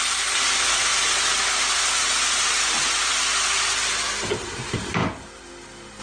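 Warm water poured into a hot, oiled frying pan of browned gyoza sizzling and hissing loudly as it turns to steam. About four seconds in a glass lid goes on with a few knocks and one sharp clank, and the sizzle carries on quieter under the lid.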